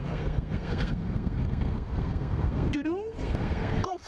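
Steady rush of wind and road noise on a helmet microphone while riding a Kymco AK550 maxi-scooter at town speed, with its engine running underneath.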